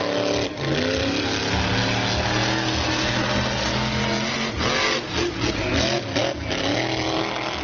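Lifted show truck's engine running and revving as it drives the dirt track, its pitch rising and falling with the throttle. Between about four and a half and six and a half seconds in, the sound turns choppy with uneven bursts.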